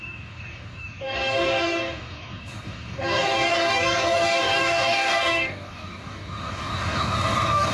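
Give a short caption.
Union Pacific diesel locomotive's air horn sounding the grade-crossing signal: two long blasts, a short one and another long one.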